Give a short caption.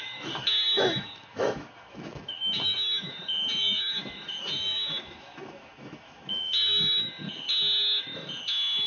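Fire alarm sounding.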